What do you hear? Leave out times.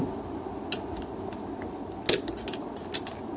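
Steel clutch drum and input shaft from a Ford BTR 4-speed automatic transmission being handled.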